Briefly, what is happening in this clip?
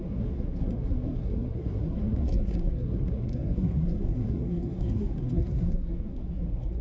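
Steady low drone of a semi-truck's engine and tyres heard from inside the cab at highway speed, with a faint steady tone running through it.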